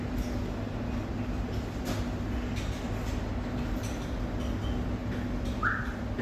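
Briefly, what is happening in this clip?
Steady mechanical drone with a constant low hum running underneath, from machinery running in the room.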